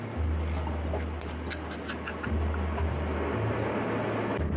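Metal screwdriver tip scraping and ticking against the rusty metal cover plate of an old Kubota stationary engine: scattered sharp clicks, then a scratchy rasp that builds up near the end.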